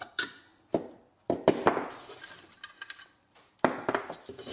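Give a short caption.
Irregular light metal clinks, taps and scrapes as the pressed-steel stake bed of a Mini Tonka toy truck is worked apart by hand from its rivetted floor plate.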